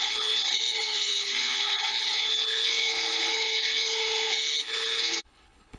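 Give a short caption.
Dremel rotary tool with a carbide burr running at high speed, a steady high whine, grinding down the high spots of a weld bead on a dirt bike engine case half.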